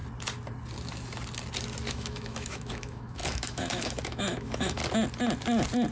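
Soft clicks and plastic rustles from small bags of diamond painting drills being handled. In the second half, short repeated humming notes, about three a second, grow louder toward the end.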